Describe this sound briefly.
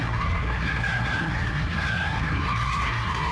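BMW M3 Compact rally car sliding sideways, its tyres squealing in a wavering howl over the engine held high in the revs. Loud enough to overload the recording.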